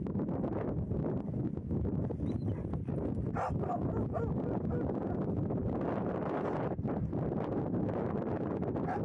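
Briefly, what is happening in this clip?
Heavy wind buffeting the microphone throughout. Dogs are heard over it at times, barking and yipping.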